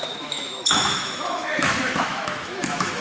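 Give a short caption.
Basketball bouncing and players' shoes and bodies knocking on a hard gym court during a pickup game, with scattered shouts from the players.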